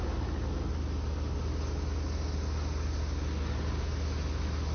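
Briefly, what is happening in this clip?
Sonalika DI-55 tractor's diesel engine running steadily under load, driving a wheat thresher whose drum and blower whir as straw and chaff are blown out.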